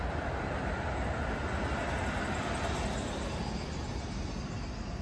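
Street traffic noise: a steady rumble and hiss of passing vehicles, a little louder around the middle.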